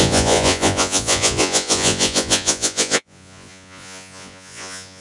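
Loud, fast open-mouthed chewing and lip smacking, about eight wet smacks a second, that stops abruptly about three seconds in. Only faint room sound follows.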